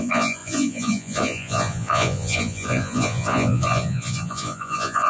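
Stone pestle grinding and scraping green chili sambal in a stone mortar (cobek), with irregular grinding strokes and occasional sharper knocks of stone on stone, two of them louder.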